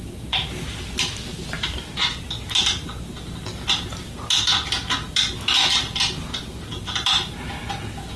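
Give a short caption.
Irregular light metallic clicks and clinks of a hex key working the screws of an Ender 3 Pro's Y-axis belt tensioner as it is tightened back down, with uneven gaps between them.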